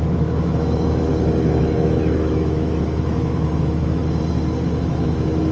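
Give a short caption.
Small outboard motor on a Sun Cat catboat running steadily while the boat motors about under power with its sail furled.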